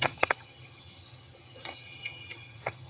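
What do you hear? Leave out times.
Computer drives running on an open test bench.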